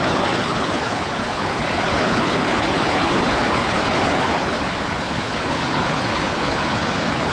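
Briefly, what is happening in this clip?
Water rushing over the Trappstegsforsen, a broad stepped waterfall cascading over many low rock ledges: a steady, even rush.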